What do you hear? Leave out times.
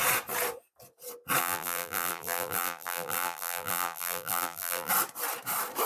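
An 8-point hand rip saw cutting along the grain of a pine board, with steady, even back-and-forth strokes and a few brief pauses.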